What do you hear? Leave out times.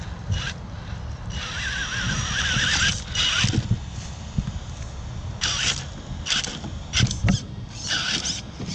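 Castle 3850kv brushless motor of an RC rock racer whining in short bursts of throttle, rising in pitch a few times, with scattered knocks and clatter as the truck's tyres and chassis bump over wooden slats.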